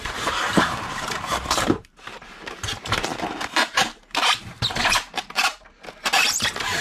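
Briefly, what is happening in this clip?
Die-cast model tractor-trailer being pressed and slid into a styrofoam packing tray: foam rubbing and scraping.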